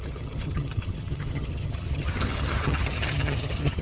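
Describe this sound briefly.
Riding a Pinnacle Neon 4 hybrid bike on a gravel path: wind buffets the microphone in a steady rumble over the tyres crunching on the gravel.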